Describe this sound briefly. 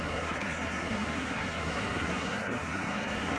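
Excavator's diesel engine running hard under load while lifting steel tram rails.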